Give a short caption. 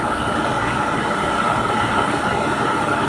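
Inside a moving truck's cab on a rough dirt road: steady engine and road noise with a high, even whine.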